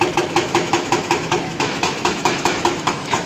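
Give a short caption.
Excavator-mounted hydraulic breaker hammering reinforced concrete.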